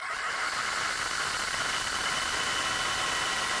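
A boy's roar into a microphone, blown out into extremely loud, harsh distortion; it starts suddenly and is held steady without a break.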